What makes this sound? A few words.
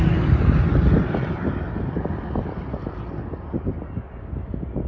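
engine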